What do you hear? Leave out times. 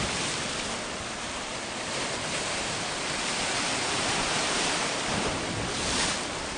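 Sea surf breaking and washing over a rocky shore.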